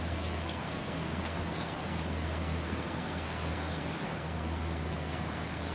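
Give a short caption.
Steady outdoor noise: an even hiss over a low rumble, with a few faint high chirps.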